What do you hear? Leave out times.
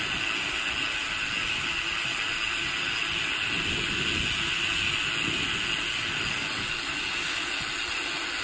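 Bicycle freewheel ratcheting steadily while coasting, mixed with road and wind noise.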